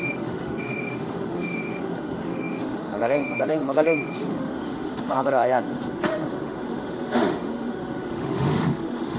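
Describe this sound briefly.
Refrigerated box truck manoeuvring, its diesel engine running.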